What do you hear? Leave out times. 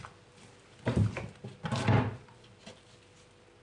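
Boning knife working through a roe deer saddle on a wooden cutting board: scattered soft clicks, scrapes and knocks of blade, meat and board.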